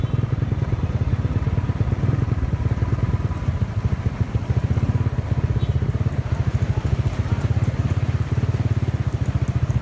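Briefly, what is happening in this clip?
Motorcycle engine running steadily at low revs, heard close up from the rider's seat, as the bike moves slowly through floodwater.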